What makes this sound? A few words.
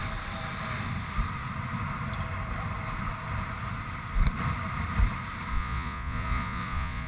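wind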